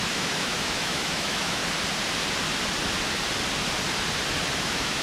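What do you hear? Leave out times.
Steady faint hiss with no distinct sounds in it.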